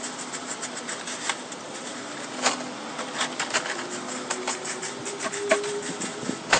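Dry fallen leaves and twigs rustling and crackling in short, irregular bursts as they are raked up and pushed into a plastic pop-up garden bag. The crackling grows denser and louder near the end.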